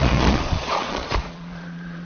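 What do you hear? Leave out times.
Mountain bike rattling and clattering down a rocky trail, its tyres rolling through a thick layer of dry fallen leaves, with a rapid run of sharp knocks as it hits rocks.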